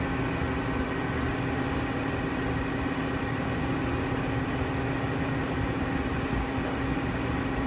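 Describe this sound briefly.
Hurco TM6 CNC lathe, powered up and running, giving a steady hum with a few fixed tones that do not change.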